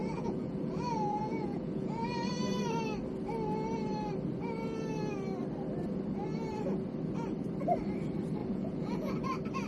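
A baby crying in a string of drawn-out wails, each about a second long, over the steady hum of an airliner cabin.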